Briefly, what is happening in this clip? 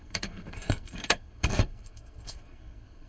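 Light clinks and clicks of small hard objects being handled, coming in irregular clusters over a low background hum.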